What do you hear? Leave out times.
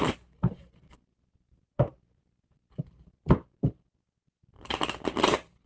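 A deck of tarot cards being shuffled by hand.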